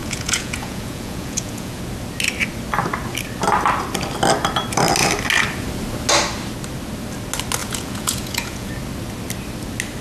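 Eggs being cracked against the rim of a stainless stand-mixer bowl: scattered sharp taps and clinks with some shell crunching, at an irregular pace.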